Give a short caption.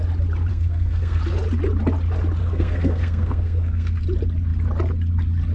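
Seawater lapping and trickling among concrete tetrapods at the waterline, in small irregular splashes, over a steady low hum.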